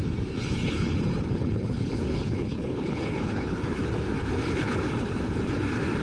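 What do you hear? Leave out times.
Turbofan engines of a twin-engine regional jet running on the runway.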